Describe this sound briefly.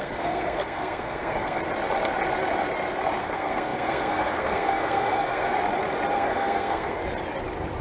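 Yamaha PAS City-V electric-assist bicycle being ridden along a paved lane.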